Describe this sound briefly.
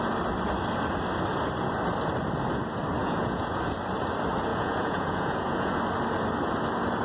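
Freight train of tank cars rolling past, a steady rumble of steel wheels on the rails.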